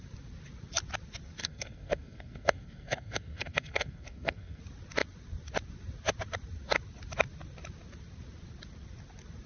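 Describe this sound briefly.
Small hand tool and fingers clicking and scraping against the plastic housing of a BlackBerry Q10 phone during disassembly: scattered, irregular light clicks.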